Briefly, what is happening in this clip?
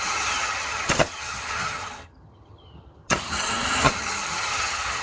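Bosch starter motor from a 2005 Vauxhall Vectra C run on the bench off 12 volts, spinning freely after its brush gear was renewed.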